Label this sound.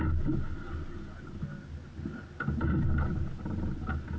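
boat hull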